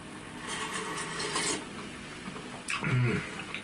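A person slurping liquid from a china bowl, a noisy sip lasting about a second, followed near the end by a click and a short voiced sound.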